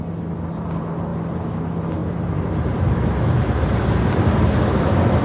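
Jet airliner engines rumbling across the airfield, growing steadily louder from about halfway through, over a steady low hum that fades at the same point.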